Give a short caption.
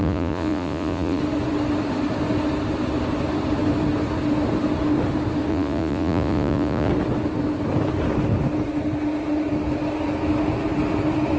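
Steady drone of a river ferry's engine heard on board, a constant low hum that does not change.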